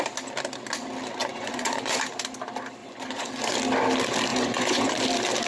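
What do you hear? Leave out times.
Plastic wrapping on a tray of tortilla chips crinkling and rustling as it is handled and unwrapped.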